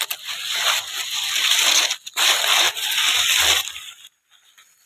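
Dry corn husks being torn and peeled back by hand from an ear on the stalk: a crackling, tearing rustle with many small snaps that stops about four seconds in.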